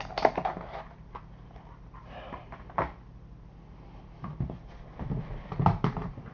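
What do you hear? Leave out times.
Hands working the plastic spool holder and frame of a 3D printer kit: irregular clicks, knocks and small rattles of plastic parts being handled and fitted.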